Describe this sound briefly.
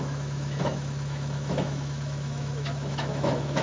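An engine idles steadily while the steel loading ramps of the truck bed are handled. Irregular metal clanks and knocks come through it.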